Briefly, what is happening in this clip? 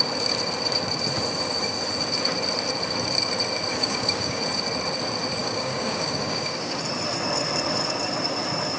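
A machine tool cutting metal: a steady high-pitched squeal over harsh cutting noise.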